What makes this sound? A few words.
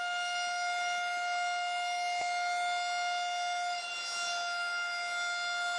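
alarm siren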